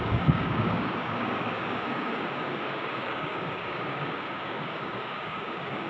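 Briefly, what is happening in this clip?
Steady background hiss with a faint constant whine.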